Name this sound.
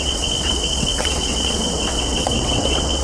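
footsteps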